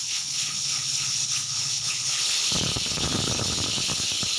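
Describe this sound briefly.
Aluminium pressure cooker on a gas stove venting steam through its weight valve in a continuous loud hissing whistle with a steady high tone.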